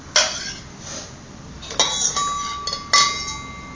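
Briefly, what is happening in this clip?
Stainless steel kitchen vessels clinking and knocking together as a small child handles them: about six sharp metallic strikes at irregular intervals, several leaving a short ring.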